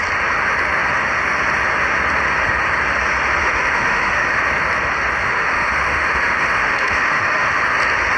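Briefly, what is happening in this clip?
Loud, steady rushing noise with a low rumble underneath, even in level throughout.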